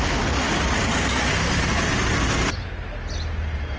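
Village street ambience, mostly car traffic noise with a steady low rumble. It cuts off abruptly about two-thirds of the way in, giving way to a quieter background with a few short bird chirps.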